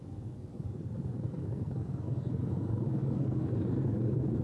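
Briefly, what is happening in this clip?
A Hastings diesel-electric multiple unit approaches and passes close by. Its diesel engine is working under power and grows steadily louder.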